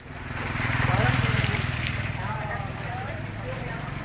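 A small engine idling steadily with a fast, even pulse, under people's voices.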